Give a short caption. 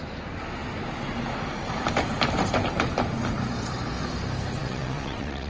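Road traffic passing.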